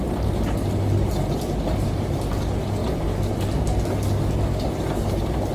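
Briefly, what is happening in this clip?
Front-loading washing machine in its wash cycle: the drum turns and the wet laundry sloshes and tumbles in the water, over a steady low motor hum.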